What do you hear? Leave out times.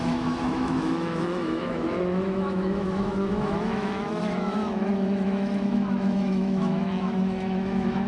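Several autograss race cars, small hatchbacks, racing on a dirt track, their engines revving hard and overlapping. The pitch keeps climbing and dropping through gear changes and as the cars pass.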